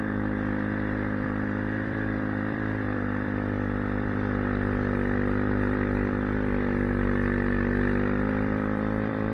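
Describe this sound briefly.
Timbersled snow bike's dirt-bike engine running under steady throttle while riding, its pitch wavering slightly.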